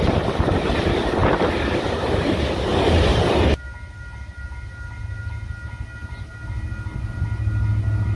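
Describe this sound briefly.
Container freight wagons rolling past close by with clickety-clack.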